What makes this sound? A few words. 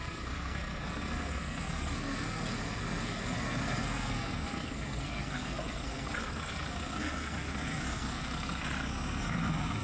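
truck engine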